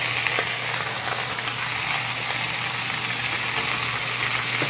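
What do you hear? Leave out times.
Komatsuna greens frying in hot rice oil in a stainless saucepan: a steady sizzling hiss with a few light ticks as the leaves are added and moved.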